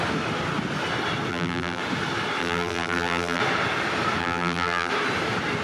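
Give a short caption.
A train rolling past close by.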